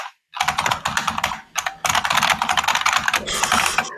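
Rapid typing on a computer keyboard: fast runs of key clicks, with a short break about two seconds in.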